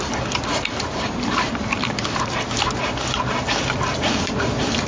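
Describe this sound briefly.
A husky licking and smacking at an OraPup tongue-cleaner brush held to its mouth: a run of short, wet licks and clicks.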